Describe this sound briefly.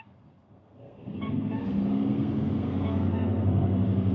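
A motor vehicle passing along the street.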